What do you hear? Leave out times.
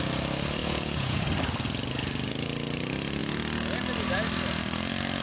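Small engine of a homemade two-wheel-drive ATV on big low-pressure tyres working under load as it churns through mud and shallow water, with water splashing.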